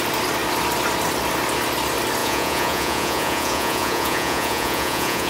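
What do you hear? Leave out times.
Steady running-water noise of a home aquarium's water circulation, an even hiss with a faint steady tone under it.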